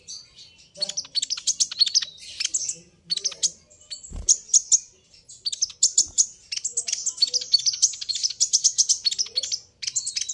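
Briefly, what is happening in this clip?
Van Hasselt's sunbird (kolibri ninja) chirping and trilling in fast, high-pitched runs, broken by short pauses.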